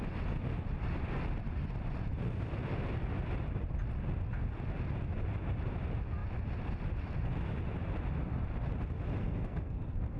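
Wind buffeting the camera's microphone: a steady, loud low rumble.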